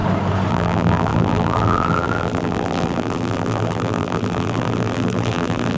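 Fire department pickup truck's engine running as it drives slowly past towing an enclosed trailer, with a short rising siren whoop about one and a half seconds in.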